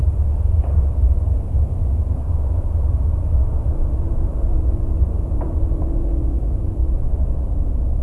Just another abandoned metallic watertower in my sound collection. Wind moves some element of stairs...